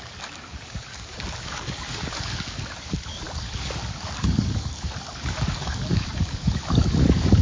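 Wind buffeting the microphone: an uneven low rumble that grows stronger from about halfway through.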